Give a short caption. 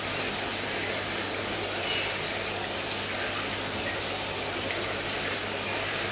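Aquarium filtration running: steady trickling, splashing water with a low, even electrical hum from the pump.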